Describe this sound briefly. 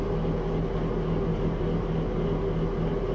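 Steady low machine hum with a constant drone and even hiss, unchanging throughout.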